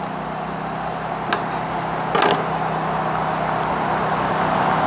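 Steady outdoor background hiss, growing a little louder toward the end, broken by a single sharp click about a second in and a short clatter of clicks about a second later.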